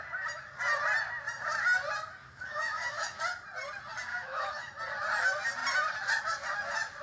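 A flock of geese honking: many short, overlapping calls, fairly faint.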